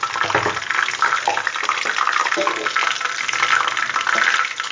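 Curry leaves and mustard seeds sizzling in hot oil in a kadai: a steady hiss with many small, irregular crackles and pops, the tempering (tadka) stage as the leaves brown.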